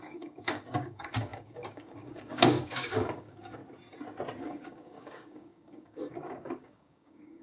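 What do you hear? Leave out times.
Handling noise inside an open desktop PC case: scattered clicks, knocks and rustling as power cables are pushed aside and a graphics card is worked into its slot.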